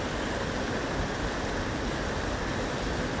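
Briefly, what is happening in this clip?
Stream water pouring over a low weir: a steady, unbroken rush of falling water.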